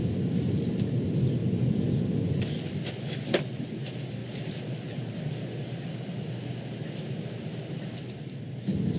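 Low rumbling handling noise on a microphone, with a few sharp clicks about two and three seconds in.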